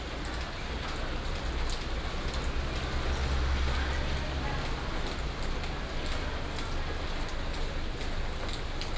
Xin 3rd Rd., Zhongzheng Dist., Keelung City - Rainy day
Old Quarter, Rainy day, Traffic sound, Binaural recordings, Sony PCM D100+ Soundman OKM II
Zhongzheng District, Keelung City, Taiwan